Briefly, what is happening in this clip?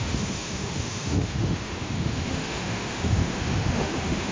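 Conveyor crate-washing machine running, water jets spraying steadily inside its stainless cabinet as plastic crates pass through.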